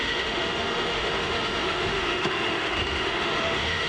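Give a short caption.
Ryobi 40V HP brushless cordless earth auger with an 8-inch bit digging a post hole: its motor and gearbox whine up to speed and run steadily, and the pitch briefly sags and wavers under load.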